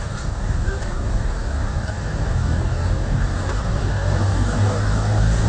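Street traffic: a vehicle engine running close by, a low steady rumble that grows a little louder in the second half, with a few faint clicks over it.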